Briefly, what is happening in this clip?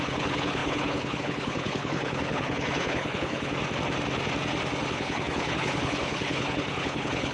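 Engine-driven portable circular sawmill running while planks are ripped on its large circular blade.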